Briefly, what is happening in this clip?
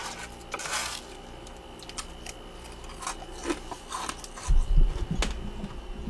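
Metal spoon scraping and chipping at thick frost build-up inside a freezer. It gives scattered sharp scrapes and knocks.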